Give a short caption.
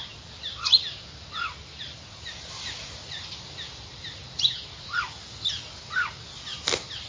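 Small birds chirping: many short, high chirps that slide down in pitch, scattered through the whole stretch.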